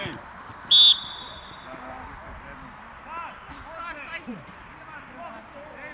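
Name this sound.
whistle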